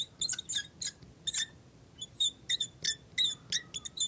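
Fluorescent marker squeaking on a glass lightboard as a word is handwritten: a quick series of short, irregular high squeaks, one for each pen stroke.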